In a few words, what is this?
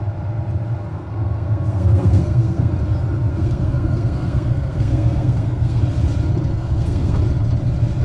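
tram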